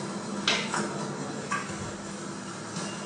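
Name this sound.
voices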